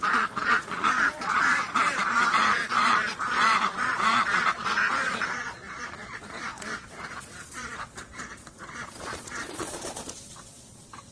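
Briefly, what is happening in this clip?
Insects trilling steadily.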